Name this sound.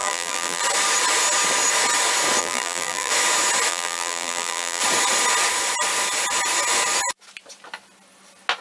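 belt grinder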